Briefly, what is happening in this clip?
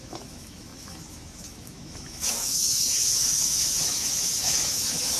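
Hand mixing small fish in an egg-and-flour coating in a stainless steel bowl, with soft squelches and light clicks.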